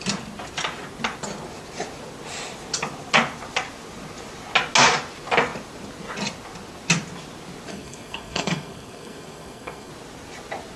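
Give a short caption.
Wooden toy trains, track pieces and small toy cars clacking and knocking on a wooden train table as a child handles them: scattered, irregular clicks.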